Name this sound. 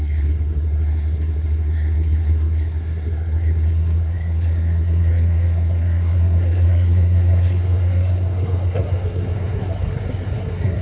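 train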